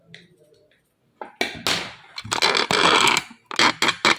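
Handling noise: a quick run of loud clatters and knocks as the recording phone or camera is picked up and repositioned, starting about one and a half seconds in.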